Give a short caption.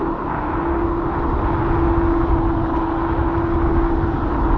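Wind and road rumble from a small vehicle riding along a street.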